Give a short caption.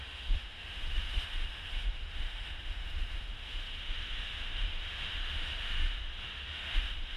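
Wind buffeting the microphone of a helmet-mounted camera on a downhill mountain bike rolling down a dirt track, with tyre noise and a steady high hiss.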